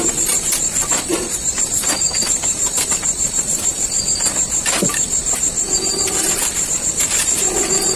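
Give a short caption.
A cricket trilling steadily, a continuous high, rapidly pulsing note, with scattered light clicks and knocks of split bamboo slats being handled.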